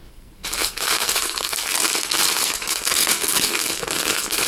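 Clear plastic packaging crinkling as a wrapped bundle of diamond-painting drill bags is handled and opened. It starts about half a second in and goes on as a continuous crackle.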